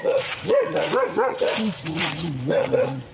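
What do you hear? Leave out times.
A dog barking in runs of quick, high yaps.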